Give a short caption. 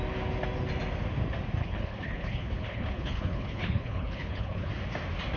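Freight train of tank cars rolling steadily past: a continuous rumble of wheels on rail with scattered clicks as the wheels cross rail joints.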